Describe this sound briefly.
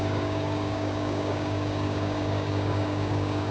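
Aquarium pump and aerator humming steadily, with a low hum and a few steady tones over an even hiss of air bubbling from the air stone.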